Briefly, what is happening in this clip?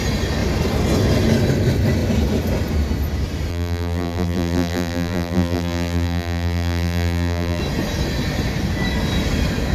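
A freight train's cars rolling past close by, the steel wheels rumbling on the rails. Faint high wheel squeal comes and goes.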